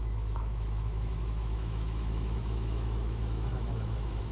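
Mahindra jeep's engine running steadily as it drives, a loud, even low drone.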